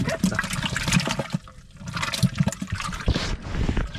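Water sloshing and splashing in a cut-open plastic jerry can as it is handled, with irregular knocks and splashes.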